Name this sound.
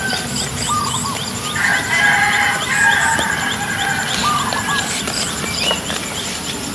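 chicken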